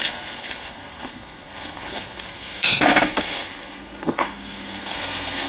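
Aluminium compressor parts and metal tools clinking and knocking on a cluttered workbench as the parts are handled. The loudest clatter comes about two and a half seconds in, with a single sharper knock a second later.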